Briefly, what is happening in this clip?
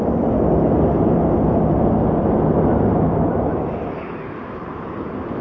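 Steady rushing noise of a vehicle driving through a blizzard.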